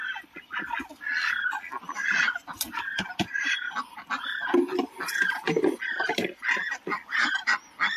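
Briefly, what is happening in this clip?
A flock of domestic ducks and other fowl calling over one another, a steady stream of short overlapping calls.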